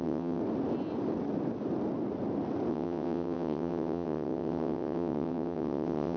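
Wind buffeting the camera microphone: a loud, steady rush of wind noise that masks everything else.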